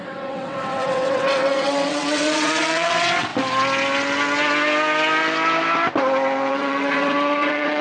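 Pagani Zonda Revolución's 6.0-litre Mercedes-AMG V12 at full throttle, rising in pitch as it passes and pulls away. Two brief cuts, about three and six seconds in, are upshifts, each followed by the pitch climbing again.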